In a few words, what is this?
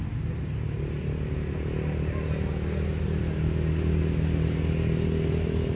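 engine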